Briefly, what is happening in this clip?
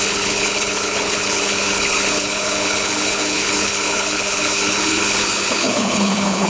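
Mini lathe running while a large HSS twist drill in the tailstock drills into a metal billet turning in the chuck.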